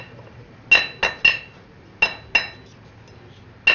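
Blacksmith's hand hammer striking iron held in tongs on the anvil, each blow with a short bright metallic ring. About ten blows come in clusters of two or three with short pauses between.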